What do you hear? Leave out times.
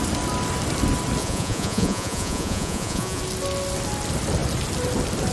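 Steady rain falling.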